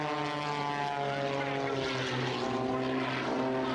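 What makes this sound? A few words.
propeller airplane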